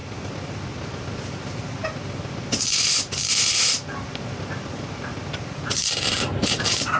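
Wire-feed welder laying tack welds: four short bursts of crackling arc, two around three seconds in and two more near the end.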